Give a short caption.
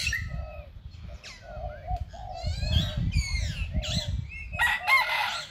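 A busy chorus of birds calling: many quick chirps and whistled notes that glide up and down, some short lower repeated notes among them.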